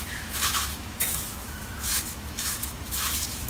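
Dry breadcrumbs rustling and crunching as a fish fillet is pressed and turned in them by hand in a stainless steel bowl: a series of short, irregular rustles over a steady low hum.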